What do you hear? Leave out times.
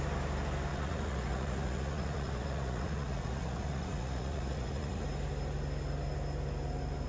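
Caltrain diesel locomotive's engine running steadily, a deep even drone that holds without change.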